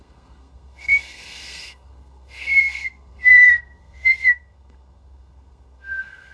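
A woman whistling about six short notes through pursed lips. The whistle is breathy, with much air rushing through and thin high tones, and one note near the end sits a little lower.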